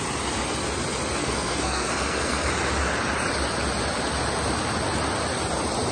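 Steady rush of flowing water, an even unbroken noise with no change in strength.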